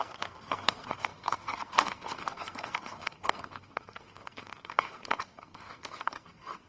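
Handling of a small cardboard toy-car box and its clear plastic blister tray: irregular crinkles and small clicks as the box end is opened and the tray slid out, busiest in the first half and thinning out toward the end.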